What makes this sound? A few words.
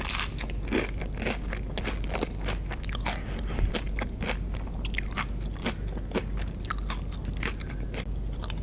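chewing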